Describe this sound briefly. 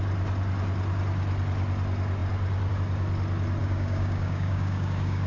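Heavy truck's diesel engine idling steadily.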